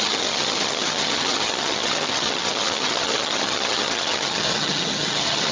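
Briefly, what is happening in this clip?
Wind blowing steadily through brush and grass.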